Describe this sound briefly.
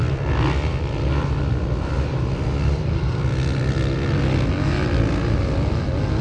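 Dirt bike engines revving, their pitch rising and falling as the throttle opens and closes.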